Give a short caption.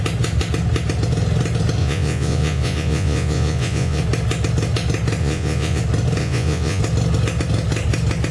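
Yamaha RX King's single-cylinder two-stroke engine revved up and down a few times.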